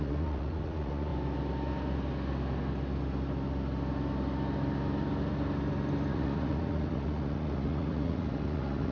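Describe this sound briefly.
Side-by-side UTV engine running steadily as the vehicle drives along a dirt track.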